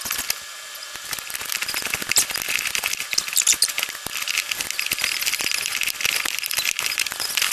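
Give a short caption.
Hands squeezing and kneading moist crumbled cake into cake-pop mixture in a plastic bowl.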